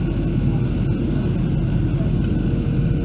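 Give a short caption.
Steady cabin noise of a Boeing 737-800 in flight, heard from a seat over the wing: a deep, even rumble from its CFM56 engines and the airflow past the fuselage.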